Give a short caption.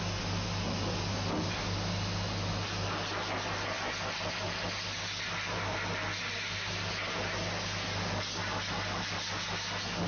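High-velocity dog dryer (force blower) running steadily, blowing air through its corrugated hose onto a wet dog's coat: a continuous rush of air over a steady low motor hum.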